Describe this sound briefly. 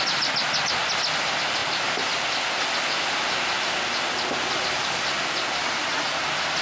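Steady rushing of hot spring water flowing down travertine terraces.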